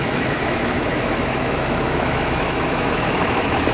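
An MTA New York City transit bus running steadily as it moves past close by, its engine a steady low hum under street noise.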